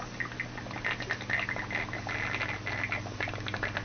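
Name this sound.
coolant flow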